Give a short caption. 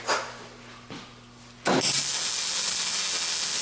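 Wire-feed welder arc sizzling steadily through one long continuous weld on the steel rack frame.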